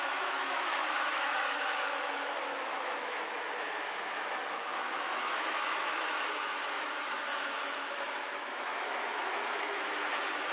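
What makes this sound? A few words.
wheel gun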